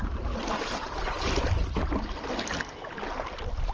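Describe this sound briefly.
Wind buffeting the microphone in an uneven low rumble, over a hiss of moving water.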